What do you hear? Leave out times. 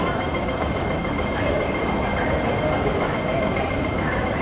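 Railway station platform ambience: a steady rumble of machinery and crowd with a constant thin high whine and faint voices.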